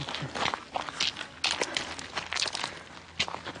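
Footsteps on a gravel track, about two steps a second.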